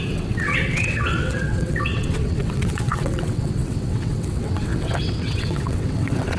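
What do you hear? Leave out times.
Bare hands squishing and rubbing large raw fish roe sacs in a metal pan, with wet squelches and scattered sharp clicks, over birds chirping in the background.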